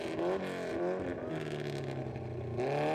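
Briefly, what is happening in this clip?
Rally car engine revving hard through a hairpin. The pitch rises and falls repeatedly as the throttle is worked.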